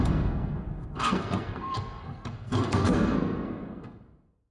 Sound effects > Other
Closing large metal door-001
bunker, clang, closing, door, echoing, fortress, gate, heavy, industrial, large, metal, resonant, scraping, sealing, secure, slam, thud, vault